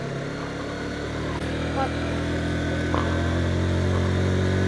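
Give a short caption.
Motorcycle engine running while riding.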